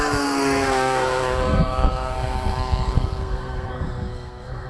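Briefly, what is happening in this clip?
Single-cylinder two-stroke RCGF 26cc gas engine of a Sea Fury RC model airplane running steadily in flight overhead. Its pitch slides down and back up several times as the plane passes and turns.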